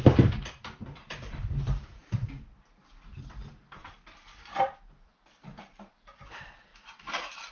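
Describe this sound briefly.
Knocks, scrapes and handling noise from a wooden shed door being held and shifted in its frame while its hinges are fitted.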